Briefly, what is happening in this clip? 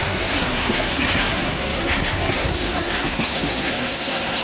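Freight wagons rolling past close by: a steady loud rumble of wheels on rail with a rhythmic clatter over the rail joints.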